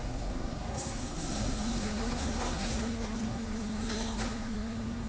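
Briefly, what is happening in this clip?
Interior running noise of a Siemens C651 metro train braking to a stop at a station.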